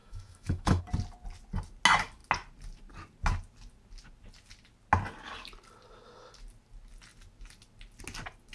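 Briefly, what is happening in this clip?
A wooden spoon knocking and scraping in a wooden bowl as rice and stir-fried gopchang are mixed: irregular soft knocks and clicks throughout.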